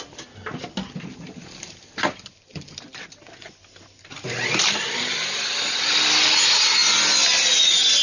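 Scattered light clicks and knocks, then from about halfway a loud, steady scraping rub against something close by.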